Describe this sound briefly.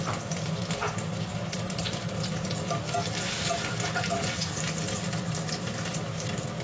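Bell pepper halves and eggplant slices sizzling steadily in oil in a frying pan.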